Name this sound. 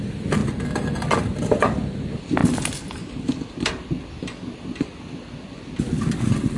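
frying bacon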